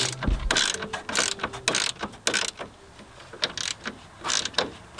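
Hand ratchet wrench clicking in quick bursts as it is worked back and forth on a bolt, louder and busier in the first couple of seconds, then sparser.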